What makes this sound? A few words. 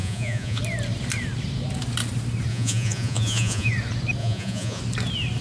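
bird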